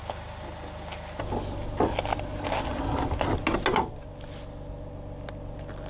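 A steady low mechanical hum. A stretch of rustling, handling noise with clicks starts about a second in and ends in a couple of sharp clicks about three and a half seconds in.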